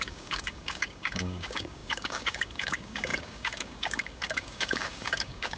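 A Bhote (Himalayan guardian) dog chewing food, a quick, irregular run of crunching clicks.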